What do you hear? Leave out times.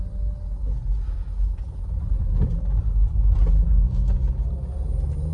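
Steady low rumble of engine and road noise heard from inside the cabin of a 2010 Nissan Grand Livina on the move, its 1.8-litre four-cylinder engine and automatic gearbox pulling it along the road.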